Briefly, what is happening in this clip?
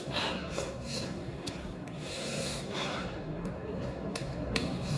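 A person eating spicy fried fish by hand, breathing hard and sniffing between mouthfuls, with many small chewing and mouth clicks. The heavy breaths are a reaction to the chili heat.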